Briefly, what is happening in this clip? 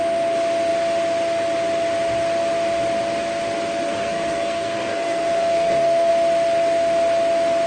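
A steady, unchanging hum tone with a fainter lower hum beneath it, over a faint hiss.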